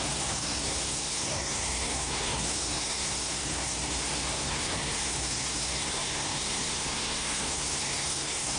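Gravity-feed compressed-air spray gun hissing steadily as it sprays a coat of paint onto a car's body panels.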